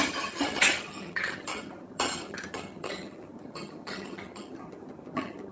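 A metal rod clinking and scraping against a hollow plastic tricycle frame as it is pushed through the frame's rear holes and the frame is handled: a run of sharp clicks and knocks, busiest in the first half and thinning out toward the end.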